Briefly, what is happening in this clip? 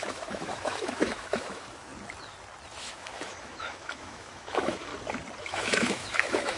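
A dog wading through shallow muddy floodwater, its legs making soft, irregular splashes and sloshes.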